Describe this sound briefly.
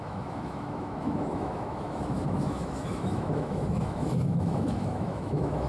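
Running noise of an InterCity 125 (Class 43 HST) Mark 3 passenger coach at speed, heard from inside the carriage: a steady low rumble of wheels and bogies on the track.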